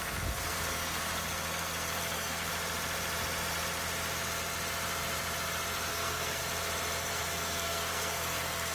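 Toyota 1MZ-FE 3.0 L V6 idling on a cold start with its engine coolant temperature sensor unplugged. The engine runs poorly and practically stalls, the sign of the computer losing the sensor's signal.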